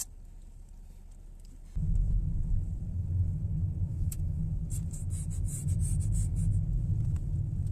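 Low rumble inside a car's cabin that comes in suddenly about two seconds in and stays loud and uneven, over a quieter low hum; a single click near the start.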